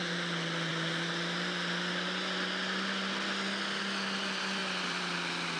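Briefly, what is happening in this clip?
Pro Stock pulling tractor's turbocharged diesel engine running hard under full load while pulling the weight sled.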